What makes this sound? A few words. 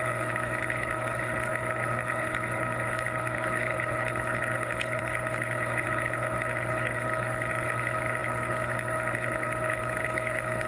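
aquarium pump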